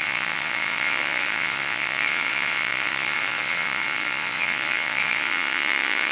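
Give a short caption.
Isuzu NPS 75/155 truck's diesel engine running steadily at low speed, a low drone with a steady high whine over it, with tyre noise from the dirt track.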